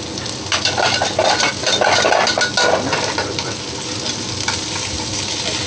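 Lightly floured halibut pieces frying in a very hot sauté pan with a steady sizzle, while metal tongs turn them, clicking and scraping against the pan in a quick flurry between about one and three seconds in.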